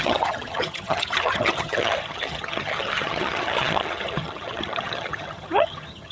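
Water splashing and sloshing as a person wades and a dog swims through shallow, reedy lake water; the splashes come thick at first and thin out in the second half. A short rising squeak stands out about five and a half seconds in.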